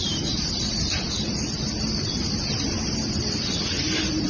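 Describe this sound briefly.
Background chorus of insects such as crickets, a continuous high-pitched trill that holds steady throughout.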